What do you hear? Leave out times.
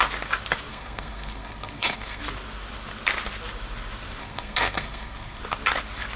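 A deck of oracle cards shuffled by hand.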